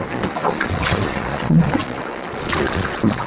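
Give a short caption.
A pair of oars rowing a small Woods Bee dinghy: irregular knocks and clicks from the oars working in their rowlocks, over wind on the microphone.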